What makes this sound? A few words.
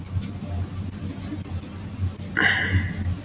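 computer mouse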